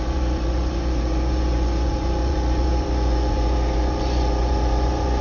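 Steady, unchanging low hum with a few constant higher tones over it.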